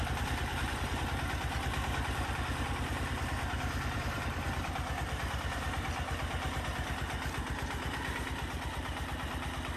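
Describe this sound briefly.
Công nông farm truck's diesel engine chugging steadily under load with a fast, even pulse, as it hauls a heaped bed of soil over a rough field track.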